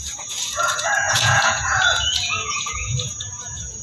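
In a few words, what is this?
chicken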